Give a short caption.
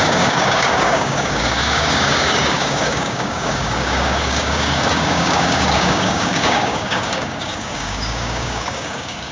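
Large diesel crawler crane running, with a low engine drone that rises and falls under loud, steady mechanical clatter and grinding from the machine.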